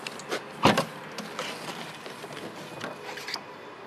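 Boot lid of a Volvo S60 saloon being released and lifted open: one sharp click about a second in, with a few lighter clicks and knocks around it.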